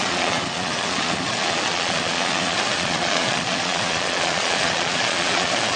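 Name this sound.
waterfall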